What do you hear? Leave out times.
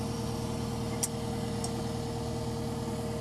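Cat 259D3 compact track loader's diesel engine idling steadily.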